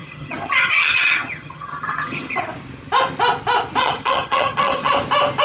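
Animal calls: a short burst of loud calls about a second in, then a rapid, even run of repeated pitched calls, about four a second, over the last three seconds.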